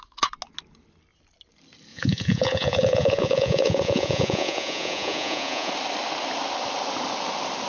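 A couple of sharp clicks from a Coca-Cola can's tab, then cola poured from the can into a glass mason-jar mug. The pour starts about two seconds in as an irregular glugging gush and, after a couple of seconds, settles into a steady fizzing hiss as the carbonated cola foams up in the glass.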